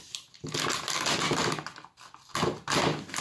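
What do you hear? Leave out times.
Clear plastic cheese packaging crinkling and crackling in two stretches of rapid clicks as sliced cheese is pulled out of it by hand.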